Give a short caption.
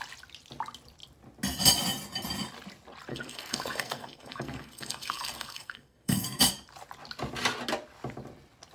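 Dishes being washed by hand in a stainless steel sink: water sloshing and splashing, a cloth scrubbing, and dishes knocking against each other and the sink, with a few sharper clatters now and then.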